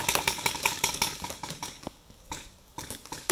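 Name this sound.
paintball marker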